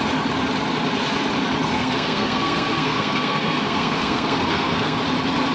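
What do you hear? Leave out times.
Engine-driven concrete mixer running steadily with its drum turning, its small stationary engine making a continuous even drone, with a few faint knocks.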